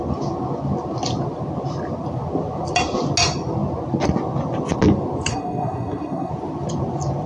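A metal spoon clicks against a ceramic bowl during eating: a few sharp clinks, two around the middle and a quick pair a couple of seconds later, over quiet room tone.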